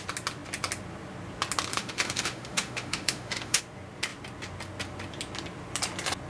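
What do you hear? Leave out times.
A small plastic packet of dried bonito flakes (katsuobushi) crinkling as it is handled and shaken out, a quick irregular run of sharp crackles in three spells.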